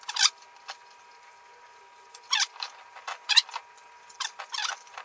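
Small metal clicks and scrapes from the terminal box of a three-phase induction motor: the nuts on the terminal studs being undone and the coupling bars and nuts taken off and set down on the tabletop. The clicks are short and irregular, with most of them in the second half.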